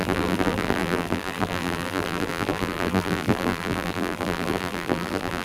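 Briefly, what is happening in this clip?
Wind buffeting the microphone of a phone held at a moving car's side window, over steady road and tyre noise from the car driving.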